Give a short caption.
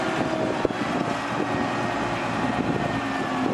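Diesel engine of a 12-wheel dump truck running and revving up and down as it tips its bed, with the load of dirt sliding out.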